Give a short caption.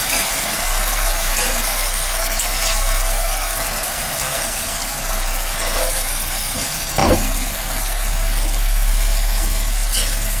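Jute leaves frying in oil in a steel pan, sizzling while a spatula stirs and turns them.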